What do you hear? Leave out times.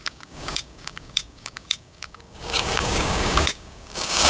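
Firecracker cannon firing.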